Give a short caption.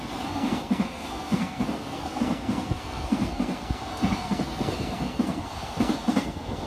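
Freight train hauled by an electric locomotive passing through a station without stopping.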